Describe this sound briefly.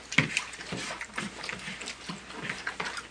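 Several people chewing and smacking as they eat Doritos nachos: a dense, irregular run of short mouth clicks and crunches.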